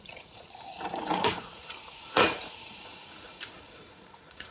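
Ginger ale poured from a can into a glass jar of ice, with a few small clicks, then one sharp knock about two and a half seconds in as the can is set down.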